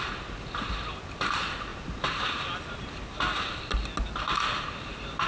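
9mm cartridges being pressed one by one into a pistol magazine by hand, a short scrape-and-click about once a second. Two sharp cracks come close together about three and a half seconds in.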